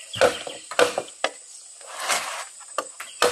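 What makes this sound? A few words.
wood chopping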